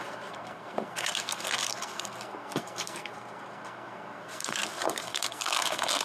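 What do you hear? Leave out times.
Plastic toy packaging being handled and opened: irregular crinkling and crackling of a clear plastic tube and a red plastic blind bag.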